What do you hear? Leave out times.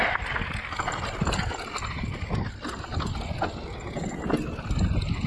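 Hardtail electric mountain bike rolling fast down a loose gravel trail: tyres crunching over stones, with the bike rattling and clattering over the rough surface and a steady rumble on the microphone.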